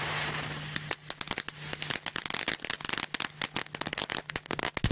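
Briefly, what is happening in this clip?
Small indoor category 1 fireworks burning.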